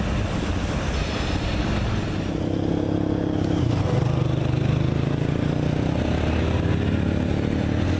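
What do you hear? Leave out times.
Coal train passing close by: the steel wheels of CSX coal hopper cars roll and clack over the rail.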